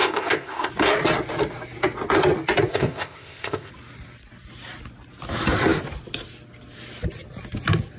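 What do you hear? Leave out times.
Cardboard box and plastic packaging being handled during an unboxing, with irregular rustling and scraping in bursts separated by short pauses, the RC car body rubbing against the cardboard.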